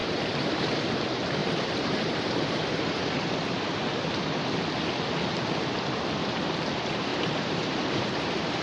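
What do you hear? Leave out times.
Shallow mountain stream rushing over pebbles and stones, a steady, unbroken rush of water.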